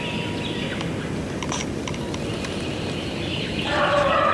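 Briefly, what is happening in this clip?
A pack of rabbit dogs baying on a swamp rabbit's trail, drawn-out overlapping cries.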